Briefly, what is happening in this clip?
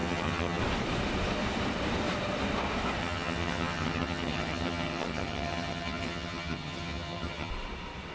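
Berlin S-Bahn electric train passing on the station tracks.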